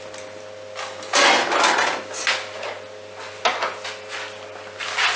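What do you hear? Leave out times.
Hot roasted chopped walnuts being tipped from a metal baking tray and silicone mat onto baking paper: the paper crinkles, the nuts scatter, and the tray knocks.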